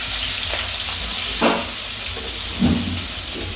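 Breaded shrimp sizzling as they fry in hot oil in a skillet, a steady hiss. Two brief louder sounds break in around the middle.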